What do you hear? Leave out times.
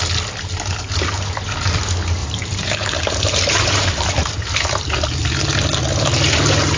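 Tap water running into a plastic bowl of cassava leaves in a stainless steel sink, with splashing as hands swish and rub the leaves in the water.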